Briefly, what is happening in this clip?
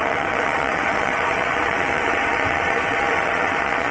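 Capstan lathe running with its spindle turning the workpiece while a drill bit in the turret head feeds into it: an even, steady machine noise with no breaks.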